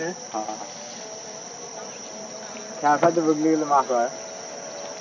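Steady high-pitched insect chorus, with a person's voice speaking briefly about three seconds in, louder than the insects.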